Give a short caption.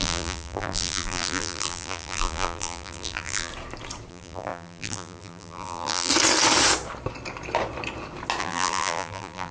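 Close-up eating sounds of spicy cold noodles and kimchi.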